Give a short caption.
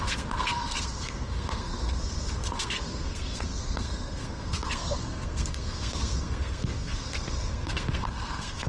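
Pickleball rally.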